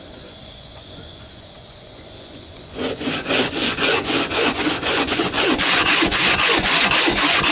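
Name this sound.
bow saw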